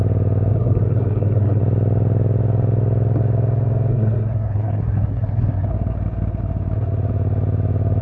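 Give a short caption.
A 2016 Triumph T120 Black's 1200 cc parallel-twin engine pulling steadily at road speed.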